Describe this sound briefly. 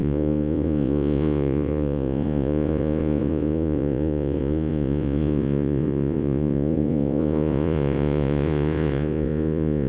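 Motorcycle engine running under way, its pitch rising and falling with the throttle.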